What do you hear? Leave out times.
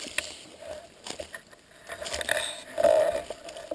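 Footsteps crunching through dry leaf litter, bark and twigs on a forest floor, with irregular crackles and snaps.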